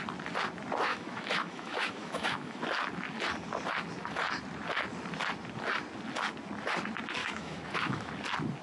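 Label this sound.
footsteps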